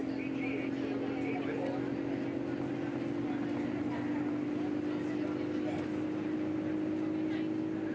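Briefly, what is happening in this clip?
Walt Disney World monorail heard from inside the car.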